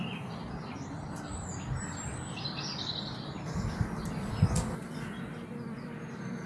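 A bee buzzing faintly, with small birds chirping in the background.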